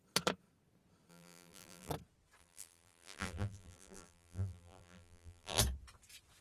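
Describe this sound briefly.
Metal clinks and knocks of an old hand drill being handled and clamped into a cast iron bench vise, starting with a light fast ticking and ending in several sharp knocks.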